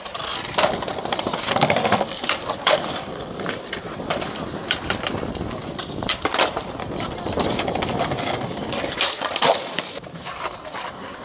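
Skateboard wheels rolling over stone paving slabs, with a series of sharp clacks of the board popping and landing during flatground tricks. The loudest clack comes near the end.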